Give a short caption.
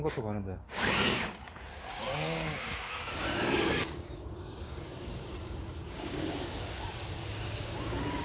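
Electric motor and geartrain of a YK4106 Rubicon 1/10 RC rock crawler whining as it crawls over rocks and tree roots, the pitch wavering with throttle and load.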